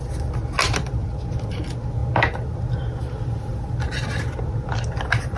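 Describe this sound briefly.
Scattered small clicks and knocks of craft supplies being handled on a work table, including a stamp ink pad's plastic lid being closed, over a steady low hum.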